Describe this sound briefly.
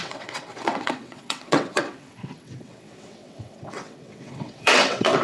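Clear plastic blister packaging being handled and opened to free a diecast toy car: irregular crinkling, crackling and clicking of the plastic and card.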